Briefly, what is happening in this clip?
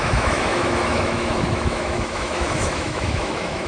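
Small waves washing and breaking against rocks, with wind buffeting the microphone in gusts.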